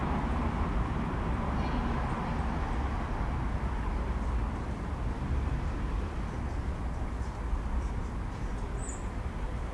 leipzig, karl-heine-platz, auf einer bank unter bäumen.
auf einer bank im park, stille, die straße von ferne.
Leipzig, Deutschland, 31 August